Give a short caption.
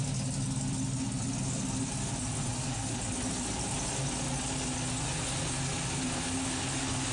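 LS V8 swapped into an Oldsmobile Cutlass, idling steadily after a cold start from eight months' storage. The owner says it is running rich and still needs a tune.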